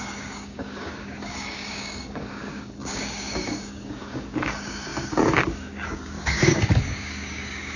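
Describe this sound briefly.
Breathy puffs of someone blowing up a balloon through a drinking straw.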